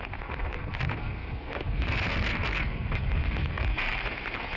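Sea water sloshing and splashing close to the microphone, with wind buffeting it and many small splashes ticking; a louder rush of water comes about two seconds in.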